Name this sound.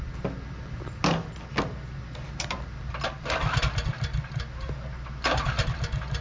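generator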